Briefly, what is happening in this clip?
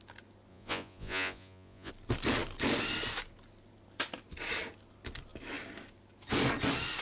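Red Milwaukee cordless driver spinning out the steel bolts around the flange of an antenna rotator's cast housing, in about a dozen short bursts of the motor with pauses between as it moves from bolt to bolt.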